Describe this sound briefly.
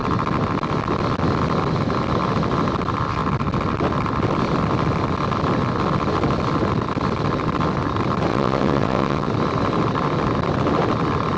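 Steady road and wind noise of a moving vehicle.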